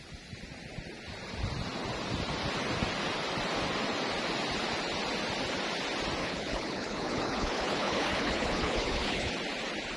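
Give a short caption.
Sea waves breaking and washing up a sandy beach, the surf rising and falling in two long surges with a quieter spell between them.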